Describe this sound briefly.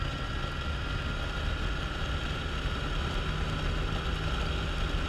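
Motorcycle engine running steadily at road cruising speed, with wind rushing over the microphone.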